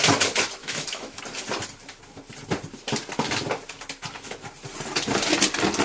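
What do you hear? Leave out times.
Miniature pinschers rummaging in a cardboard box of plastic dog-snack packets: the packets crinkle and rustle continuously while the dogs nose and dig, with scraping against the cardboard.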